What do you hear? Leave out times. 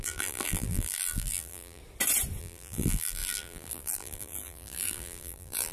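Metal shovel scraping into dry, stony soil and tossing it back into a hole, in irregular strokes: the blade grating on the ground, small stones clinking, and loose dirt landing.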